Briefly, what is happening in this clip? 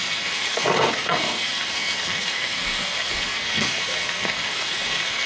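Shrimp sizzling in butter and garlic in an electric skillet, with the scrapes and knocks of a wooden spoon and spatula stirring them.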